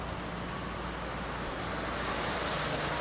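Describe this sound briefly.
Engine and road noise heard from inside a moving vehicle in city traffic: a steady hiss over a low engine hum.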